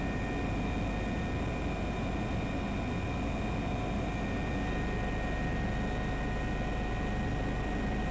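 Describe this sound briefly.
Steady drone of a helicopter's engine and rotors heard from aboard, a constant rumble with several high, steady whining tones over it.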